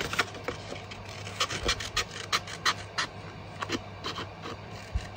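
Small scissors snipping cardstock to round off its corners: a run of short, irregular cuts, several a second.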